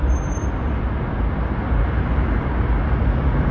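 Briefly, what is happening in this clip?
Steady rumble of dense, slow-moving road traffic on a multi-lane highway.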